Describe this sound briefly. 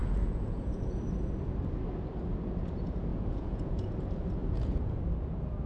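Street traffic, a steady low rumble with passing cars, heard from a bicycle moving through city streets.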